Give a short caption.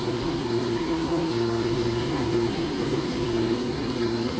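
Electric motor and hydraulic pump of a scrap metal shear baler's power unit running steadily, a constant machine hum with several held tones.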